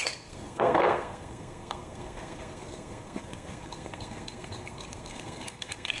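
Metal parts of an all-metal CafeSing Grizz hand coffee grinder clinking as it is taken apart by hand. There is one sharp clack about half a second in, a few faint clicks after it, and a cluster of light clicks near the end.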